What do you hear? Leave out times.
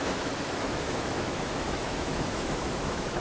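Storm ambience.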